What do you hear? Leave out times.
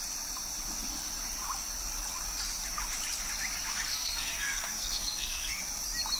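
Rainforest ambience: a steady wash of running water under a constant high-pitched insect drone.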